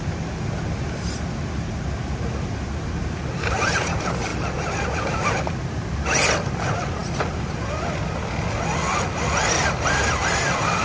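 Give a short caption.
Electric drive of an RC4WD Toyota Extra Cab scale RC crawler whining in several short bursts as it crawls up rock.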